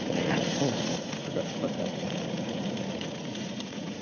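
Battered perch fillets sizzling in butter in a frying pan on a Coleman propane camp stove, a steady hiss that swells briefly about a second in, with light clicks of a fork turning the fillets in the pan.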